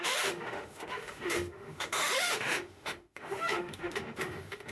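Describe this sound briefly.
Handheld drain auger being cranked in a blocked bathroom basin drain: its coiled steel cable scrapes and rattles as it spins in the pipe.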